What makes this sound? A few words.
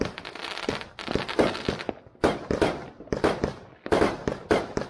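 fireworks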